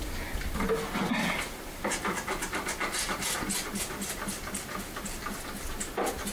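Stiff brush scrubbing an old wooden ceiling joist in quick, even strokes of about four a second, working the white lime deposit off the timber.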